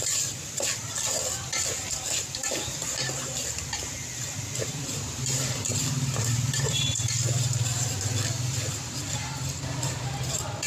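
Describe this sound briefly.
Metal spoon stirring wet-coated popcorn kernels in an aluminium pot, scraping the pot with repeated clicks and scrapes and a rattle of kernels, over a low steady hum.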